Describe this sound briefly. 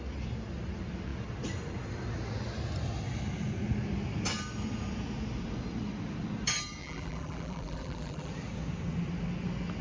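Amtrak passenger coaches rolling past at close range, their steel wheels rumbling steadily on the rails. Four sharp clanks with a brief ringing come over the rumble.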